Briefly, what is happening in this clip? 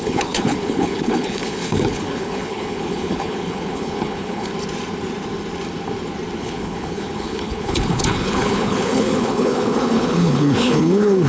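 Honeybees buzzing steadily around an open wooden hive.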